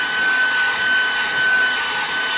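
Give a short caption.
SehenTools 12V 60W handheld car vacuum cleaner (model CVC 108) switched on.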